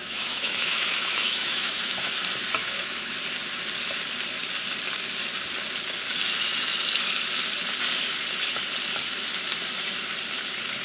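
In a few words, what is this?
frying steak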